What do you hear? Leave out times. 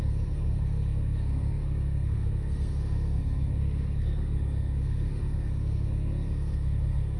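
Car engine idling, a steady low rumble heard from inside the cabin.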